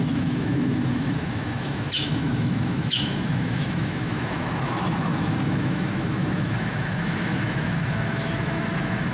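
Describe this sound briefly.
Bull-headed shrike giving three short, sharp calls that sweep down in pitch.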